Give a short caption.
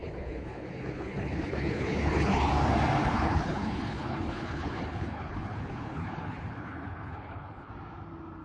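A car passing close by on the street.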